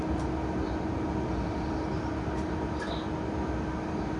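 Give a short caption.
Steady running noise inside the cab of an electric locomotive on the move.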